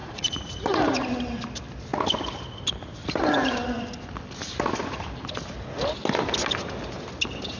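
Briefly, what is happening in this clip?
Hard-court tennis rally.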